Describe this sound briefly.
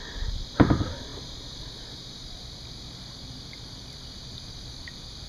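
Kayak paddling.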